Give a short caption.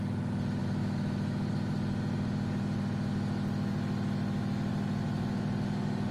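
Detroit Diesel 6-71 two-stroke diesel engine of a 1948 GMC Silversides bus idling steadily.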